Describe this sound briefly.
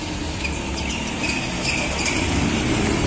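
Small motor scooter engine approaching and passing close by.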